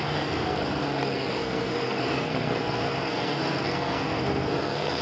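Several motorcycles running steadily at speed as they circle the wall of a wooden well-of-death drum. Their engines make a loud, continuous drone with no revving changes.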